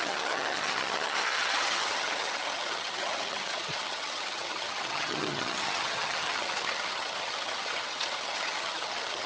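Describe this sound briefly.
Heavy rain falling steadily, a constant hiss of a downpour on the pool water.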